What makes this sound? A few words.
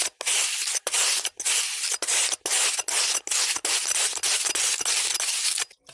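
kinetic sand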